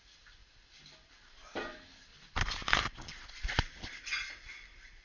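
Knocks, thumps and rustling as a diver in a drysuit climbs through the round hatch of a diving chamber, body and boots bumping the hatch rim; the loudest thumps come about two and a half seconds in, with a sharp knock a second later.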